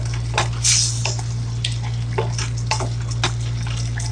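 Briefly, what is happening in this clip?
A wooden spatula stirs chicken pieces through a simmering, cornstarch-thickened sauce in a stainless steel pan, with irregular knocks and scrapes against the pan. A steady low hum runs underneath.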